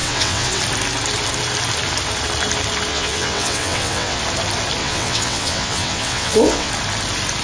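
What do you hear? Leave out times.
Beetroot-and-potato kebab patties shallow frying in hot oil in a non-stick pan: steady sizzling.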